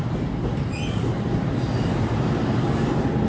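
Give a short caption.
NJ Transit multilevel commuter coaches rolling past along the platform.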